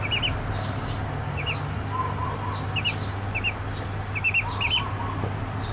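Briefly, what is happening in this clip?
Duckling peeping.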